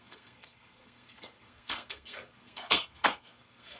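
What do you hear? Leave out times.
Shower curtain hooks clicking on the curtain rod and the curtain rustling as it is handled at the top. The clicks are irregular.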